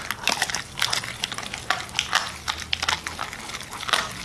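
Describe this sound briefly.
Siberian husky biting and chewing a whole raw tilapia.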